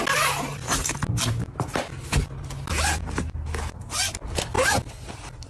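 Close-up packing sounds: a fabric travel bag and its zipper being handled, in a series of short rasping swishes, with two sharp clicks about one and a half seconds in.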